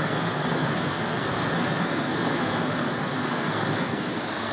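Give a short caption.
Steady rushing noise of a tour boat's churning wake under way, over the low drone of its engine.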